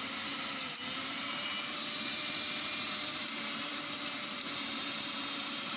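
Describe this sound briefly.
Orient Kitchen Kraft 750-watt mixer grinder motor, switched on with no jar fitted, running with a steady high whine. It winds down with a falling pitch as it coasts to a stop.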